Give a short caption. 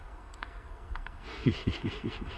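Brushless electric motor and pusher propeller of a foam RC biplane (a Bix 3 with an added Bixler 1 wing) whining as it flies past.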